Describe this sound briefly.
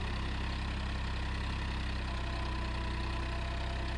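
Massey Ferguson 245 DI tractor's 50 hp three-cylinder diesel engine running steadily under load while pulling a 7-foot rotavator through the soil.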